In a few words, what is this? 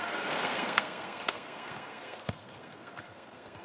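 badminton racket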